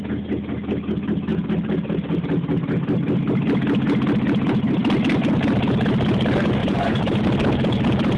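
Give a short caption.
1989 Jeep Grand Wagoneer's AMC 360 V8 with a two-barrel carburetor, its exhaust manifolds off so it runs straight out of the open head ports, firing up and running loud.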